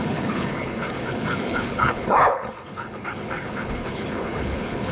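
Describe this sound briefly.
Labrador retriever panting.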